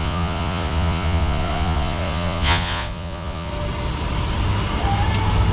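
A heavy truck's engine idling steadily, with a short hiss about two and a half seconds in.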